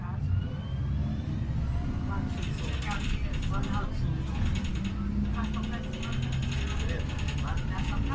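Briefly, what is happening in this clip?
Inside a 2007 MAN NL313 CNG city bus under way.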